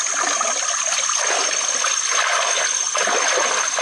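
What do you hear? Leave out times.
River water splashing and trickling.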